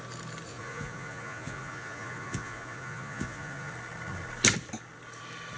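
Braided fishing line under load against a spring scale, with a few light handling ticks, then snapping with one sharp crack about three-quarters of the way through. The line breaks at about 10 kg.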